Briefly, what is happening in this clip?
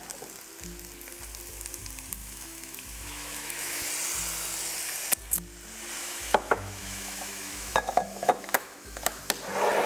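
Kimchi fried rice sizzling in a non-stick frying pan as a wooden spatula stirs and scrapes through it, with many sharp taps of the spatula against the pan.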